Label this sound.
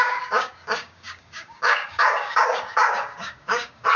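dog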